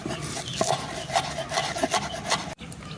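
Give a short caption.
Kitchen knife chopping fresh mint leaves on a wooden cutting board.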